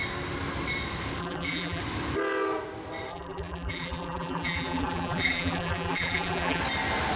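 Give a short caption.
An Amtrak passenger train, led by a GE P42DC diesel locomotive, passes at speed.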